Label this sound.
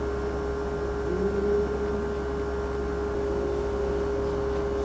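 hum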